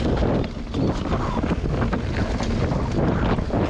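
Mountain bike riding fast down a dirt forest trail: wind rumbling over the camera's microphone, with tyres rolling on dirt and frequent short knocks and rattles from the bike over bumps.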